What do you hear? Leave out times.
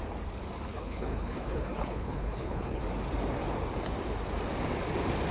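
Sea waves washing and breaking in a steady rush that swells and eases slowly, with wind rumbling on the microphone.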